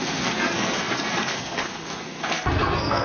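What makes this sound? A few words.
impacts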